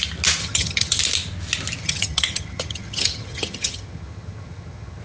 aluminium-pills
This is the sound of pulling a pill out of a plastic and aluminum packaging
Este es el sonido de sacar una pastilla de un empaque de plástico y aluminio
Grabado en Apple Watch Series 6